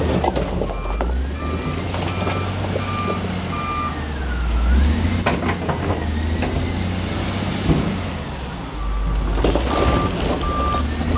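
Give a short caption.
Cat 966G wheel loader's diesel engine working, revving up and down over and over.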